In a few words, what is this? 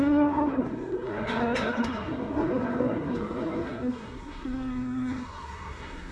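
cow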